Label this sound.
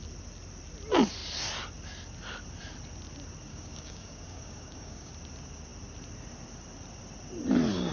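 breathing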